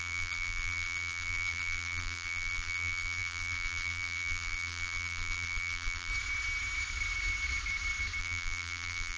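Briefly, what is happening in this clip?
Steady cabin noise of a light single-engine airplane in flight: an even hiss of engine and airflow with a thin, steady high whine over it.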